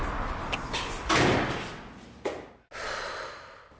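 A door bangs shut about one and a half seconds in, its sound dying away, followed by a lighter knock about a second later.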